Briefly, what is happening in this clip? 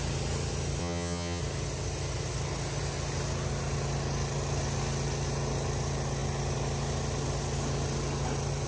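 Hot-water pressure washer running steadily: a low engine drone with the hiss of the spray from the wand.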